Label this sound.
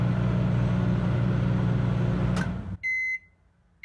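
microwave oven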